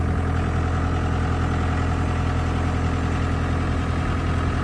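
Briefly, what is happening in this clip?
Case 60XT skid-steer loader's diesel engine running at a steady throttle while the machine is driven.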